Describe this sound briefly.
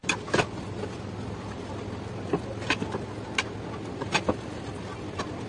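Food-handling sounds: a few light, scattered taps and clicks as breaded chicken drumsticks are dipped in beaten egg and rolled in breadcrumbs in ceramic bowls, over a low steady hiss.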